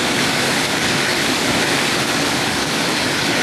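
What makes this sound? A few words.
rain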